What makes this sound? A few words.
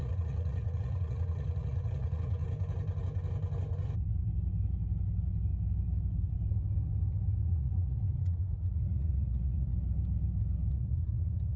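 pickup truck engine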